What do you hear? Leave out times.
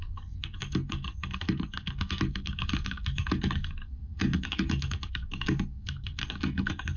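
Typing sound test on a custom 60% mechanical keyboard: a Quarkeys Z60 Evolve with an aluminium case, lubed Durock L7 linear switches on an FR4 plate with thin PE foam, and Akko PBT cherry-profile keycaps.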